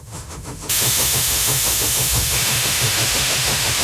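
Steady hiss of escaping steam that starts suddenly about a second in, over a low rumble.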